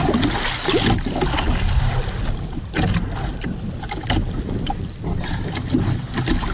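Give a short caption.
Wind buffeting the action-camera microphone over sea water slapping against a small outrigger boat's hull, with scattered short knocks.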